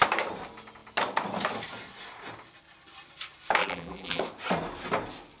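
Wooden strips knocking and clattering against each other and the saw table as they are picked up and handled, a handful of sharp knocks, the loudest just after the start.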